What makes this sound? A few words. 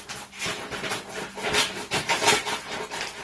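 handling noise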